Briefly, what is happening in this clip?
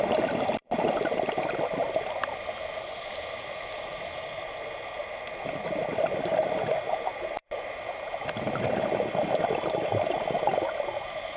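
Scuba diver breathing through a regulator underwater.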